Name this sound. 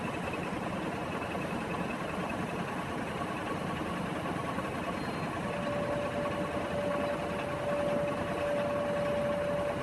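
truck engine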